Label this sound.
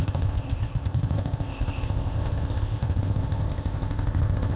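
engine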